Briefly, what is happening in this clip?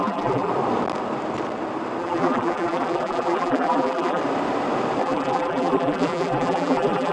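Car engine and road noise heard from inside the cabin while driving at speed.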